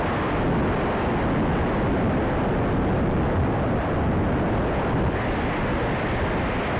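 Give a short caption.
Steady rush of air over the onboard camera microphone of a Bixler FPV plane coming down, with no motor whine.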